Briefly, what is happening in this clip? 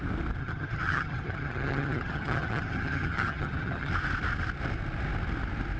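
Freefall wind rushing over a skydiver's GoPro microphone.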